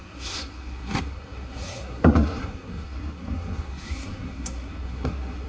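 Kitchen utensils being handled: a metal pan is set down on the counter with a loud ringing clank about two seconds in, among lighter clinks and knocks, over a steady low hum.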